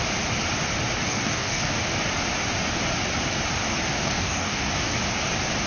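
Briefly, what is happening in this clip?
Stream water rushing over boulders through a small waterfall and rapids, a steady, even rush.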